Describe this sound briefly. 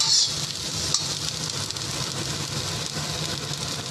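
Diced carrots and spring onion whites sizzling in a little oil in a black wok while a steel spoon stirs and scrapes them, with a few sharp taps of metal on the wok.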